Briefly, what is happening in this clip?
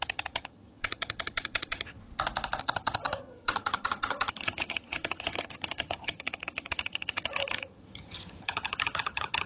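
Mechanical keyboards typed on in bursts of rapid clacking keystrokes with short pauses between.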